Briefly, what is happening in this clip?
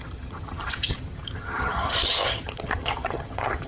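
Close-miked chewing of a mouthful of rice and egg curry eaten by hand, full of quick wet mouth clicks and smacks.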